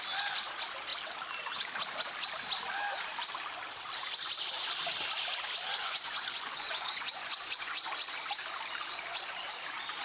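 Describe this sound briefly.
Small taiga river running and trickling steadily over stones.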